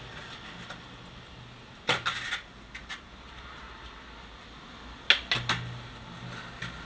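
Skateboard clatter: two short clusters of sharp clacks and knocks, about three seconds apart, over a faint low hum.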